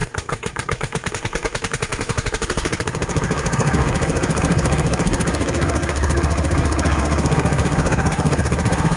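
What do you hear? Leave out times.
Kirloskar 15 HP single-cylinder diesel engine catching after hand-cranking.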